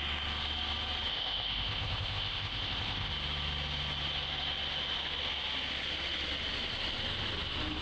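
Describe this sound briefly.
Class 153 diesel railcar's Cummins engine under power as the unit pulls away and passes close by, a steady low drone with a hiss above it.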